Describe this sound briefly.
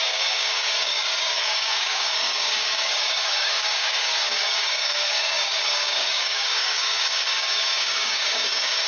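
Xiaomi Mi Robot Vacuum Mop Essential running on a tile floor: a steady high-pitched whir of its suction fan and brushes.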